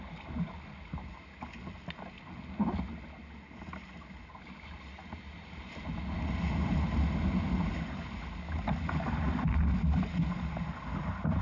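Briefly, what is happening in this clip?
Surf water sloshing and splashing against a plastic kayak's hull as it rides through breaking foam, rising and falling with the waves.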